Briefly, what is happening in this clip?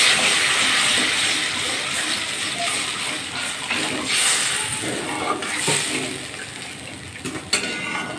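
Water poured into a hot metal kadai of fried masala paste, hissing as it hits the pan and slowly dying away as a metal spatula stirs it into a thin curry gravy.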